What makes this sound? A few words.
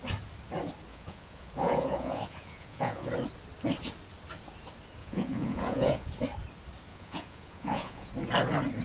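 dog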